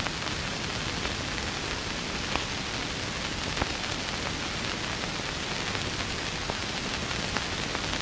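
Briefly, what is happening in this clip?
Steady hiss with a few faint clicks scattered through it: the noise floor of a silent film transfer, with no recorded sound.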